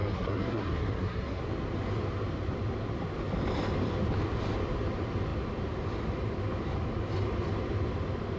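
Steady low mechanical hum with an even rushing noise underneath, unchanging throughout.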